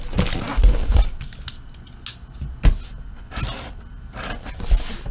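Utility knife slicing the packing tape on a cardboard case in a series of short scrapes, with a few dull thumps as the box is handled.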